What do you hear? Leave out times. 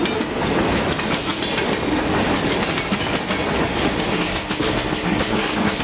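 Freight cars of a passing train (tank cars, boxcars and covered hoppers) rolling by: steel wheels on the rails make a steady rumble and rattle, with many quick clicks throughout.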